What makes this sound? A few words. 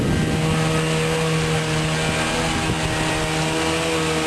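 boat motor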